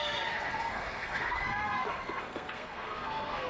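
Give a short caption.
Several spectators' voices calling and shouting over one another.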